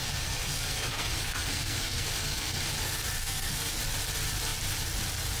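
Masala-coated snakehead fish steaks shallow-frying in oil on a dosa griddle over a low flame: a steady sizzle as the underside browns, with one small tick near the end.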